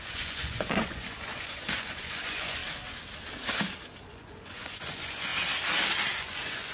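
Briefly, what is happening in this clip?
Aluminium foil rustling and crinkling as it is handled.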